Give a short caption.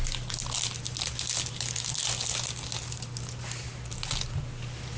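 Packaging of a 1984 Topps hockey card pack crinkling and tearing as it is handled and opened by hand.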